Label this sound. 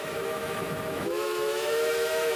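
steam whistle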